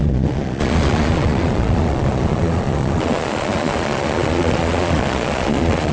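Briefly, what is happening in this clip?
Ocean surf washing up a sandy beach and waves breaking, with wind buffeting the microphone.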